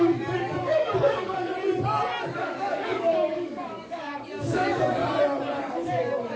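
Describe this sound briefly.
Many voices speaking at once, with a man's voice over a microphone and sound system, in a large room.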